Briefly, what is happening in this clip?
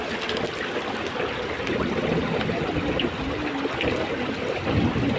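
A stream running steadily over rocks, a continuous rush of water, with a few light clicks.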